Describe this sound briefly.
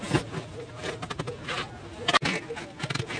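Mud bricks and wet mud mortar being handled, scraped and set in place by hand, giving irregular scrapes, rustles and soft knocks.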